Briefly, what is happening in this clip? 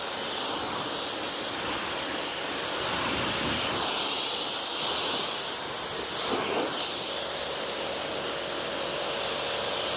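Steady hissing spray of water rinsing a car's paintwork, washing off a freshly applied polymer spray sealant, with small swells in the spray as it moves over the panels.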